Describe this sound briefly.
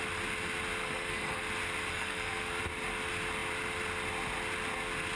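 Suzuki motorcycle engine held at steady cruising revs under heavy wind and road rush.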